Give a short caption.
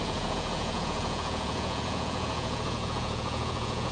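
John Deere 5050D tractor's three-cylinder diesel engine running steadily under load while pulling a rotavator through deep mud.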